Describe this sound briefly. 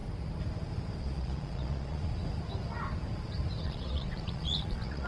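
Newly hatched chicks peeping.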